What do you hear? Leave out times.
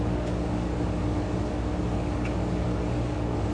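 Steady mechanical hum of a ventilation fan, with a few light clicks from things being handled.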